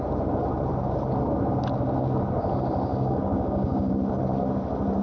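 A steady low engine drone with a constant hum, as of a motor running nearby, and a single sharp click about two seconds in.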